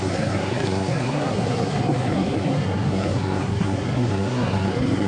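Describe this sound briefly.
An engine running steadily at a constant speed, with a low, even hum that does not change.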